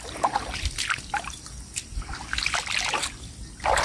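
Shallow water splashing and sloshing around rubber boots wading through marshy, grassy shallows, in uneven strokes, with a louder slosh near the end as the mesh fish trap is grabbed in the water.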